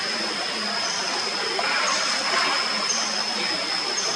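Steady high-pitched insect drone, with a brief higher note added about once a second, over a soft background hiss; a short soft rustle about two seconds in.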